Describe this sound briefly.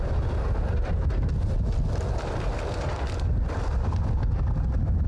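Diesel engine of a tracked log loader running under load while its delimber strips the branches off red pine logs, the wood cracking and splintering over a steady low engine rumble.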